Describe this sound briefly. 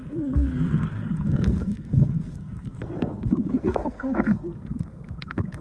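Muffled underwater churning and bubbling as a snorkeler swims close by.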